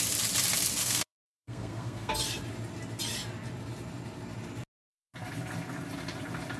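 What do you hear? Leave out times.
Fried rice sizzling in a steel wok as a metal spatula stirs and scrapes through it, with scattered clicks of the spatula on the pan.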